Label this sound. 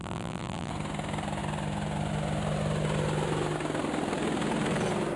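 drone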